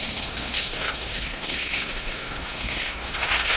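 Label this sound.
hose water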